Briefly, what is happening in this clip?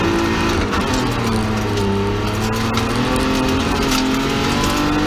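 In-cabin sound of a BMW 325 rally car's straight-six engine at full stage pace, the revs climbing and falling again and again through gear changes and lifts.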